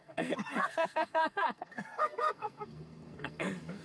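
Men laughing in quick, rhythmic bursts, then a low steady hum from about three seconds in.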